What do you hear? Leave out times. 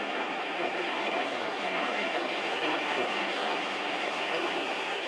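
Tokyu 5050 series electric train running into an underground station and braking to a stop, with a loud rumble of wheels on rail.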